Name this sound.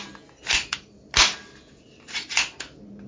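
toy gun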